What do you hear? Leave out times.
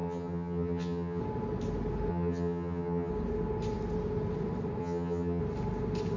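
Machinery running steadily: a constant hum with a steady tone over a low rumble, with a few faint clicks.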